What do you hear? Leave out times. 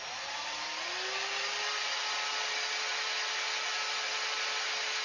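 Power drill at about half throttle spinning a geared 12-volt DC motor used as a generator under a small electrical load.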